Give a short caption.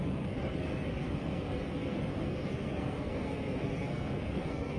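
New Holland T7 tractor working under load as it pulls a round baler picking up thick silage, heard from inside the cab: a steady engine and machinery drone with no change in pace.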